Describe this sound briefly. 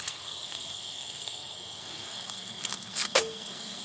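Food cooking in a pan: a steady sizzling, bubbling hiss of liquid, with a few sharp knocks and clinks of utensils against the pan.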